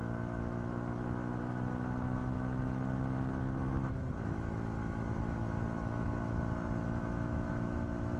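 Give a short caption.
Yamaha XSR 125's single-cylinder four-stroke engine on its stock exhaust, heard from the rider's seat under way.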